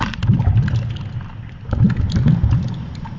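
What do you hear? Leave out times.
Muffled underwater sound heard through a GoPro's waterproof housing lowered on a line: irregular low surges and thumps as the water and line move the camera.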